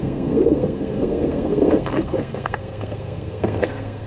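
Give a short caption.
Handling noise on a kayak.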